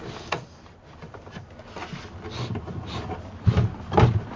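Hands packing electrical wires and wire nuts into an outlet box, heard as scattered light clicks, rustles and knocks, with a couple of louder dull thumps near the end.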